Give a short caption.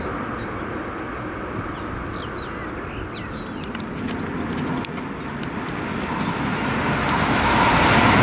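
An Intercity train hauled by a DB Class 101 electric locomotive passing on the line.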